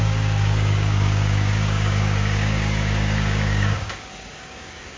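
Kawasaki Ninja ZX-25R's 250 cc inline-four engine idling steadily, then switched off about four seconds in, cutting out suddenly.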